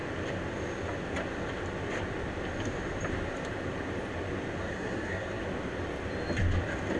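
Steady rumbling background noise with a few faint clicks as hands fit a metal undermount drawer slide under a wooden drawer, then one sharp knock near the end as the slide and bracket are set against the drawer.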